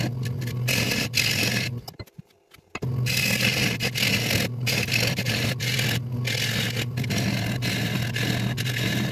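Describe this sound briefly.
Nova 3000 wood lathe running with a steady low hum while a half-inch bowl gouge scrapes and cuts the spinning acacia bowl's bottom, taking off the tenon, with many small ticks from the cut.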